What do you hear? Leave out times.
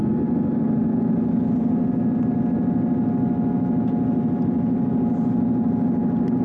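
Class 158 diesel multiple unit's underfloor diesel engine and transmission running under power, heard from inside the carriage as a steady whine over a low drone.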